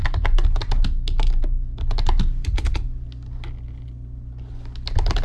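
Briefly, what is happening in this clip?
Continuous typing on a backlit computer keyboard: a dense stream of key clicks and key-bottoming taps.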